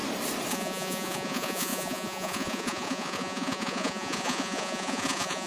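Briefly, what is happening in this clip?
A train pulling away, heard as a steady rumble and hiss.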